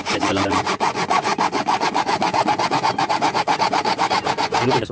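Hacksaw cutting through a large-diameter PVC drainage pipe with fast, even back-and-forth strokes, stopping about five seconds in.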